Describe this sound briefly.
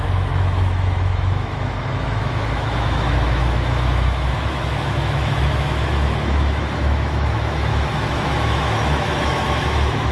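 JR Shikoku 2000 series diesel multiple unit pulling out of the station, its diesel engines working under power with a deep, steady rumble as the cars roll past.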